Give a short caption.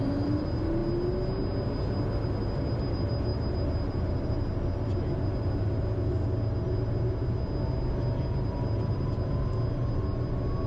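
Cessna Citation M2's twin Williams FJ44 turbofans spooling up to takeoff power, heard from inside the cockpit.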